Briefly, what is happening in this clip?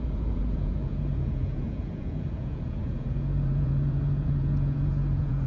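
Car engine hum and road rumble heard from inside a car climbing a mountain highway.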